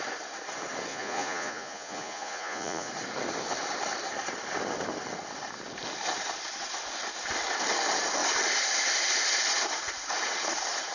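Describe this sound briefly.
Snowboard edge scraping and chattering over hard-packed, crusty snow, swelling and easing with each turn, mixed with wind rushing over the microphone.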